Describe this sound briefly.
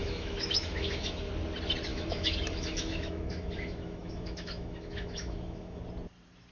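Sparrows chirping close to the mic inside a nest box with tiny hatchlings.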